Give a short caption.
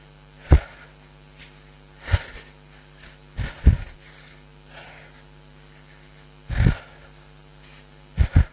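Heavy, forceful exhalations of a cyclist straining on a spinning bike, blown straight onto a headset microphone.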